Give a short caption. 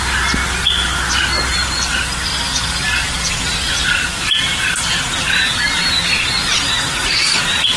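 Birds calling at dawn: many short, separate chirps and calls.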